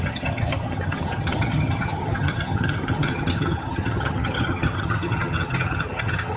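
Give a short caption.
Plarail battery-powered toy train running around a plastic track loop: a steady motor-and-gear whir with clicks and rattle from the wheels on the track, swelling louder and softer several times as the train comes close and moves away.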